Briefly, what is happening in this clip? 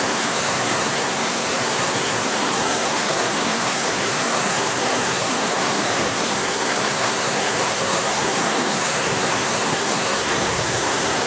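Mountain creek water rushing over and between boulders, a loud, steady hiss that does not change.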